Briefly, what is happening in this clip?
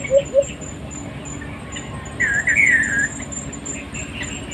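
Alimukon dove giving three runs of low cooing notes, each run about a dozen quick, evenly spaced notes. Short falling chirps from other birds come between the runs, over a faint, steady high insect whine.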